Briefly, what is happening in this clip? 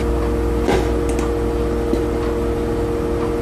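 A few sharp computer mouse clicks.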